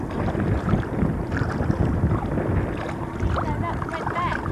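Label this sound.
wind and water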